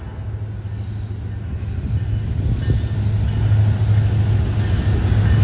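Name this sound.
locomotive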